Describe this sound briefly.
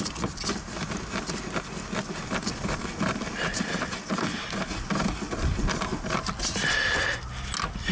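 Gloved hands handling plastic parts at a car's cowl and cabin air filter: scattered clicks, taps and rustling.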